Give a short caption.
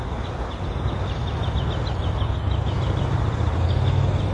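Wind rumbling on the microphone.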